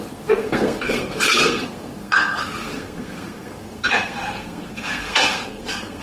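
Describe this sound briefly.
Several irregular metallic clanks and rattles from the steel uprights and handles of a freestanding dip station as it is gripped and handled. The stand is not stable and shakes.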